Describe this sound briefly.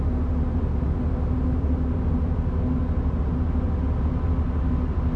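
Steady drone of a woodchip carrier under way, its engines and machinery making a loud low hum with several steady tones over it, unchanging throughout.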